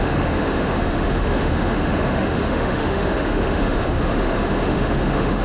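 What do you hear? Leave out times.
Steady road and engine noise of a car driving at moderate speed, heard from inside the cabin as a constant low rumble of tyres and engine.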